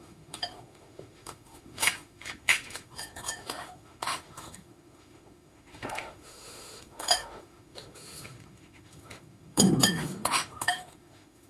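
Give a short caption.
Crisp panipuri shells crackling as they are cracked open and crunched in chewing, with a metal spoon clinking and scraping in a glass bowl of filling.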